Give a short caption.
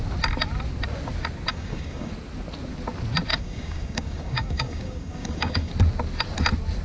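Wind rumbling on an action-camera microphone.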